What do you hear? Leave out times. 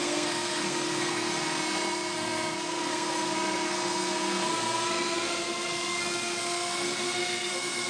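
Compact router on a CNC gantry spinning up to speed with a rising whine, over the steady drone of a dust collector.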